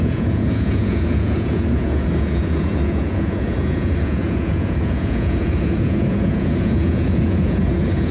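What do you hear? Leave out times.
Freight cars of a CSX mixed freight train rolling past at speed.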